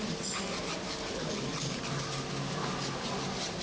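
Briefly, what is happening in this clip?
A brush working paint onto a box: many short, faint scratchy rubbing strokes and small taps, over a steady low hum.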